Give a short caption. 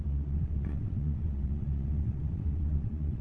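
Jet airliner's engines at takeoff power heard from inside the passenger cabin: a loud, steady low rumble through the takeoff roll and climb-out.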